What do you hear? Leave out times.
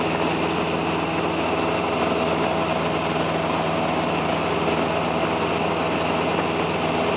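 Light aircraft's engine and propeller droning steadily in cruise, heard from inside the cabin, with a constant pitch throughout.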